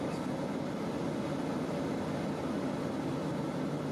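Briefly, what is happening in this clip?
Boeing 757 cabin noise in flight: the steady drone of the Rolls-Royce RB211 engines and rushing airflow, heard from a window seat.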